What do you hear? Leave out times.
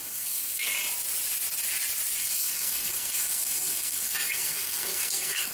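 Chicken thigh pieces sizzling in hot oil in a cast iron wok, with a metal spatula scraping and knocking against the wok as they are turned.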